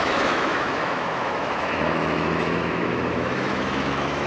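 Busy city street traffic: a steady wash of passing vehicles with the low hum of bus and truck engines running, fading out near the end.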